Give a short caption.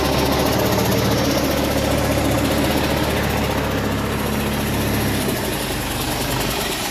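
Doosan DE12TiS inline-six turbo diesel engine running steadily, its engine-driven cooling fan spinning.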